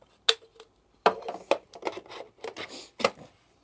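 Hard plastic parts of a Solis Scala Plus coffee grinder being handled, fitted and set down: a scatter of light clicks and knocks, busiest between about one and two seconds in.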